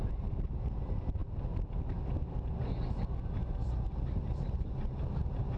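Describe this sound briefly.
Jeep Wrangler driving on a paved road: steady engine and tyre noise, with wind buffeting the microphone of a camera mounted on the hood.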